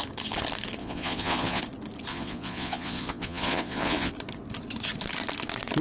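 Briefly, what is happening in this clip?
Foil trading-card pack wrapper crinkling and tearing as it is ripped open by hand, in dense irregular crackles.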